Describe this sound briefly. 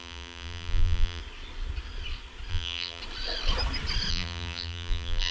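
Arctic terns calling.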